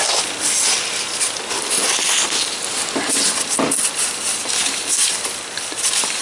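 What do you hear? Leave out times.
Gloved hands handling engine parts at a bare cylinder.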